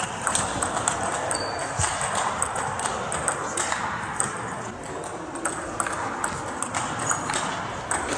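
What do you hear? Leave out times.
Table tennis balls clicking off bats and tables during rallies, many sharp ticks in quick runs one after another.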